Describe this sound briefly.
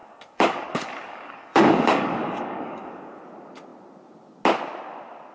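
Gunshots on an outdoor range.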